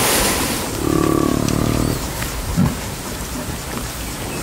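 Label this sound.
animal call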